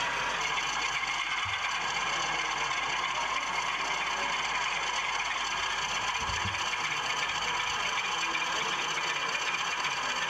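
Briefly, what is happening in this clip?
Model railway diesel locomotive running along the layout track: a steady mechanical whir of its motor and drive, with several steady high tones.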